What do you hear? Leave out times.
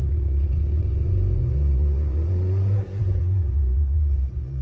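Ford EcoBoost turbocharged engine heard from inside the car, accelerating through the gears: the engine note climbs and drops back at each shift, again and again.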